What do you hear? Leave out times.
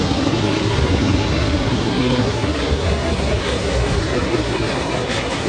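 Railroad cars of a CSX freight train rolling steadily past, with continuous wheel-on-rail noise and clickety-clack over the rail joints.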